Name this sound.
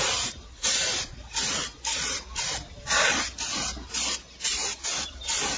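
spray nozzle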